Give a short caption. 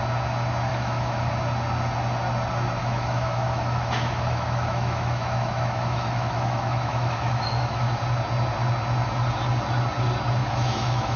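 Threading machine running as it cuts threads in a neck ring.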